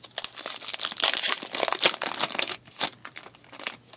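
Plastic trading-card pack wrapper crinkling and tearing as it is opened and the cards are pulled out: a dense run of crackles, loudest in the middle, dying away near the end.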